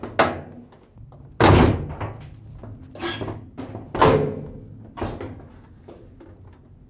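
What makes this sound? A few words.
washer top panel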